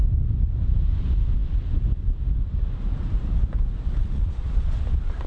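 Wind buffeting the microphone: a loud, rough, fluctuating low rumble.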